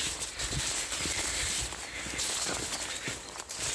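Footsteps along a narrow earth path through a bean field, with legs brushing and rustling through the dew-wet bean plants on either side.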